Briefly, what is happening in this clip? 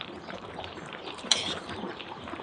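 A pot of stuffed cabbage rolls simmering and steaming, with a metal spoon clicking against the pot a few times as it works over the rolls.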